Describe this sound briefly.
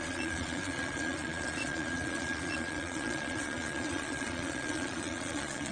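Small automatic toilet-paper band saw cutting machine running.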